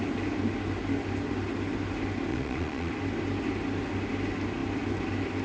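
Steady low mechanical hum with a faint hiss, pulsing evenly, and no distinct events.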